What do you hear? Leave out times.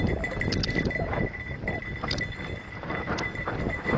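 Mountain bike descending a dirt singletrack, heard from a helmet camera: tyres crunching over dirt and rocks, wind rush, and the chain and frame rattling and knocking over bumps, with a steady high buzz.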